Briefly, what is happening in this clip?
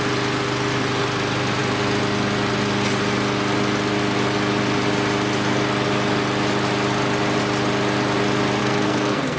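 Push mower's small single-cylinder four-stroke engine: a few clatters.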